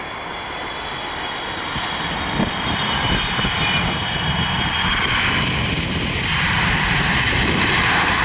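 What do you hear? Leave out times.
Boeing 777 freighter's jet engines during its landing and rollout.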